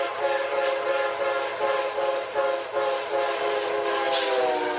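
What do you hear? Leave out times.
Diesel locomotive's multi-chime air horn sounding a chord in separate blasts.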